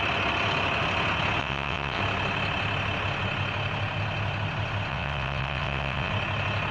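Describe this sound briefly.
International 4400's DT466 inline-six diesel engine idling steadily.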